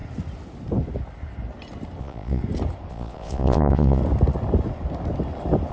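Wind buffeting the phone's microphone in an uneven low rumble, with a strong gust about three and a half seconds in and a few knocks. Under it, a pickup truck is approaching on the snow-covered street.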